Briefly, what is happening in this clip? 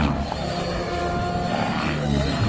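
Radio-controlled helicopter flying 3D aerobatics: its rotor and motor run continuously, their pitch stepping up and down through the manoeuvres.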